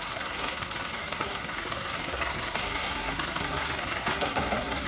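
Light dump truck's diesel engine running with its tipper bed raised, growing slightly louder toward the end.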